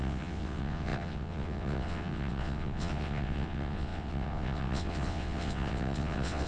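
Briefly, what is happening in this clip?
Mountain bike rolling down a dirt and stony singletrack: tyres crunching over earth and stones with frequent small clicks and rattles from the bike, under a steady low rumble of wind on the microphone.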